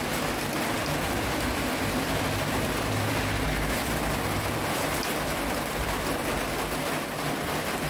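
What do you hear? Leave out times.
Steady rain falling, an even hiss.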